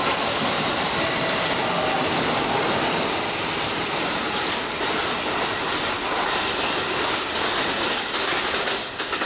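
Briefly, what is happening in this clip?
Electric train pulling away from a station platform.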